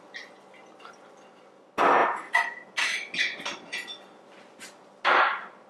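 A metal water bottle being handled on a table: a hard knock about two seconds in, then a quick run of clinks with a brief metallic ring, then a second hard knock a little after five seconds.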